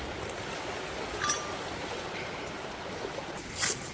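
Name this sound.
scraping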